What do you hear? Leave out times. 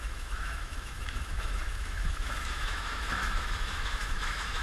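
Steady low rumble of handling and wind noise on a body-worn camera's microphone as the wearer walks, with faint footsteps on a gritty concrete floor.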